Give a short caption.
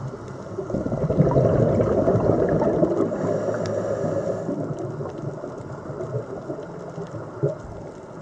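Scuba diver's breathing heard underwater.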